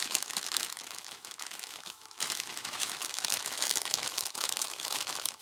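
Clear plastic zip-lock bags crinkling as hands pull small bagged packets out of a larger bag, louder from about two and a half seconds in.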